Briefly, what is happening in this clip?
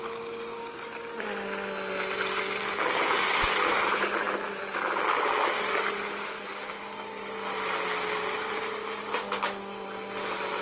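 Bissell compact upright vacuum running with a steady motor hum as it sucks up a pile of shavings, confetti and lint from carpet.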